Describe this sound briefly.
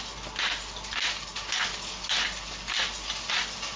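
Stainless steel pepper mill being twisted to grind black pepper.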